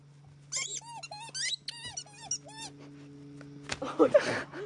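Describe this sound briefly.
A dog chewing a squeaky ball, setting off quick runs of high-pitched squeaks that slide up and down in pitch, in bursts with short pauses between them.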